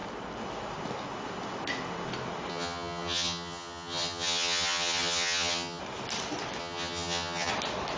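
Hands handling plastic and foil packaging: clicks of a plastic bottle cap being unscrewed and set down, then about a second and a half of loud crinkling near the middle as a foil powder sachet is handled, followed by more scattered clicks.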